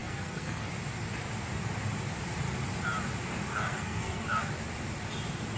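A crow cawing three times in quick, even succession midway through, over a steady low background rumble.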